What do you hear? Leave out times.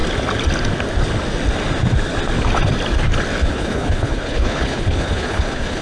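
Steady rush of river water spilling over a small rock waterfall, with frequent low thumps of wind buffeting the microphone.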